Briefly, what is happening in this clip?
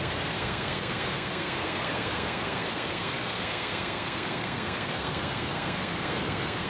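Sea surf breaking over a rocky shore and pouring back between the rocks: a loud, steady rush of churning water.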